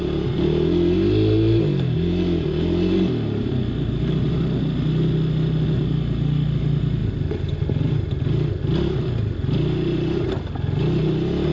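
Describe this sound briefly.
ATV engine running at low speed along a rough woods trail, its pitch rising and falling as the throttle is opened and eased off, with a few knocks and rattles from the machine over the ground.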